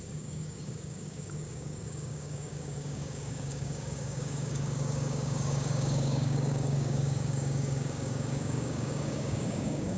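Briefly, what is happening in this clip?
Motor vehicle engines running on the adjacent road.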